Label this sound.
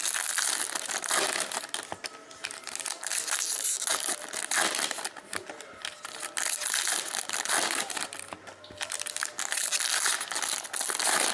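card pack wrapper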